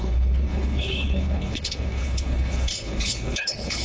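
Light metallic clinks and ticks of a steel feeler gauge and ring spanner against the rocker arms and tappet adjusters of a diesel engine's valve gear, during tappet clearance setting. A few short ringing metal tones sound about a second in and again near the end, over a steady low hum.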